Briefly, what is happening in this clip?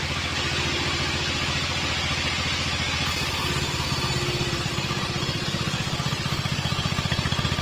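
Sawmill band saw running steadily with a low machine hum.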